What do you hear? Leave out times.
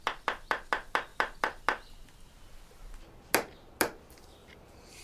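Shoemaker's hammer tapping at a workbench.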